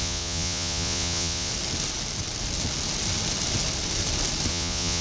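Heavy rain hitting a moving car's windshield and body, heard inside the cabin over steady road and engine noise.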